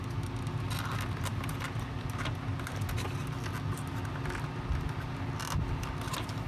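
Plastic housing parts of a Shark NV500 vacuum handle clicking and scraping against each other as they are worked into place by hand, with the wiring catching. Scattered small clicks and rubbing, a sharper click a little before five and a half seconds in, over a steady low hum.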